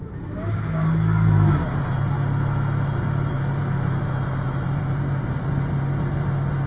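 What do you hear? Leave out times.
Farm tractor's diesel engine running.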